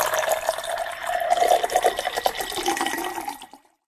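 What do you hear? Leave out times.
A few clinks of ice or glass.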